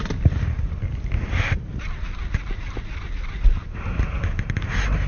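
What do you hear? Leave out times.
Wind buffeting the microphone and choppy sea water lapping against an inflatable boat, with a few short knocks of gear on the boat.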